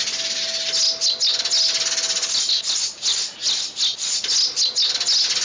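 A flock of Eurasian tree sparrows chirping and chattering without a break: dense, high, rattling chirps repeated several times a second. It is an adult-sparrow call recording of the kind played as a trapping lure.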